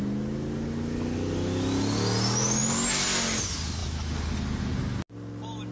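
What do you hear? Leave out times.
Turbocharged Coyote V8 in a Ford F-150 Lightning pickup, heard from inside the cab under hard acceleration. The engine pitch climbs in two long pulls, each falling back at a shift.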